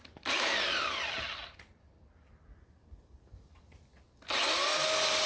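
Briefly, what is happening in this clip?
Parkside 1400W electric chainsaw motor and chain running in bursts as the trigger is pulled.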